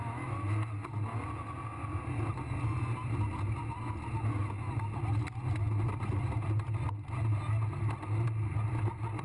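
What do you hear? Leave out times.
Rally car engine heard from inside the cabin, running hard on a dirt stage, its pitch rising and falling through gear changes.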